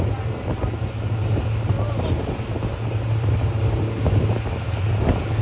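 A motorboat's engine running steadily, a low even hum, with wind buffeting the microphone.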